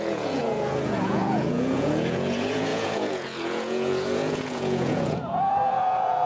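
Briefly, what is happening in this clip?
Car engine revving hard, its pitch rising and falling again and again, over the noise of tires spinning and squealing on pavement as the car does donuts in its own tire smoke.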